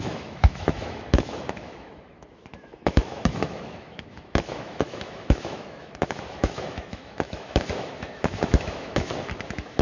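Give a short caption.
Fireworks display: aerial shells bursting overhead in rapid, irregular bangs, many close together.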